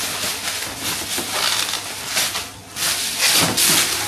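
Black plastic bubble wrap rustling and crinkling as a parcel is pulled open by hand, with the loudest crinkle about three and a half seconds in.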